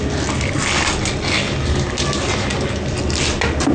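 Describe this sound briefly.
Close-up eating sounds of pani puri crammed into a mouth: crisp puri shells crunching and wet chewing in irregular bursts.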